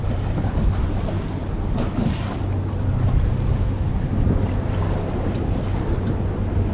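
Strong wind buffeting the microphone over choppy water around a small boat: a steady low rumble with hiss.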